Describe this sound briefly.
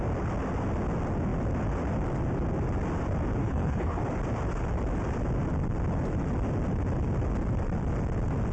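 Loud, steady rush of wind buffeting the microphone at inline-skating speed on asphalt, mixed with the rumble of skate wheels rolling on the track.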